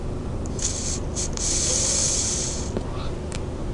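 A long draw on an e-cigarette: a soft, steady hiss of air pulled through the device starts about a second in and lasts about two seconds. Near the end the vapour is breathed out.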